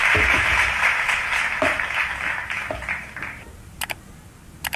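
A clapping crowd, most likely an edited-in applause effect, fading out over the first three seconds or so, with a soft thump and a couple of light knocks under it. Then a few sharp clicks near the end.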